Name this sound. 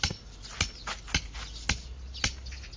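knocking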